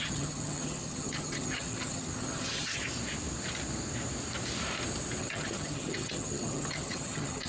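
Steady high-pitched trilling of crickets, with a few scattered light clicks and taps at irregular intervals.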